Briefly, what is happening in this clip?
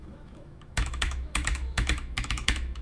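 Typing on a computer keyboard.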